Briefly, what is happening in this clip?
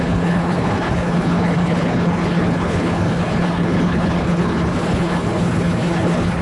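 Servo-driven slitter scorer for corrugated board running, a steady machine hum over dense, even mechanical noise.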